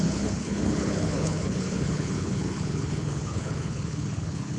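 An engine running steadily: a low, even hum under a steady rushing noise.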